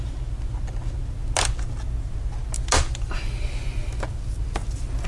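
Two sharp plastic clicks, the second louder, as the laptop's plastic bottom cover is worked loose at its edge, followed by a brief faint scrape.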